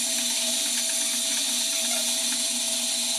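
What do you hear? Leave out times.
Small benchtop band saw running with a steady hum and hiss while a wooden board is fed into the blade, cutting along a curve through relief cuts.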